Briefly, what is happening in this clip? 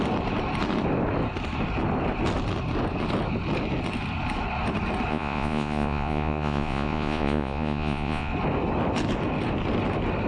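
Steady rush of wind on the microphone and tyre noise from a Focus Izalco Max road bike ridden at about 40 km/h on smooth asphalt.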